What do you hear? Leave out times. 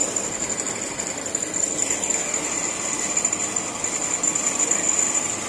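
Gantry crane with an electric hoist running steadily as it carries a stack of concrete railway sleepers: a continuous mechanical hum with a steady high whine over it.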